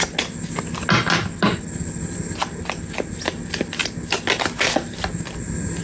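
Tarot cards being shuffled by hand: faint, irregular soft clicks and flicks of card against card, with a few louder snaps now and then.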